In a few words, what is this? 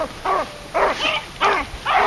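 beagle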